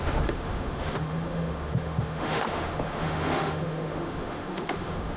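Fibreboard car headliner scraping and rustling as it is worked by hand through the trunk opening, with two light knocks a little under 2 s in. A faint steady hum runs underneath.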